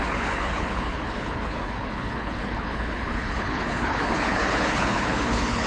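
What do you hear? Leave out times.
Road traffic on a busy street: a continuous rumble of cars going by, swelling as nearer vehicles pass.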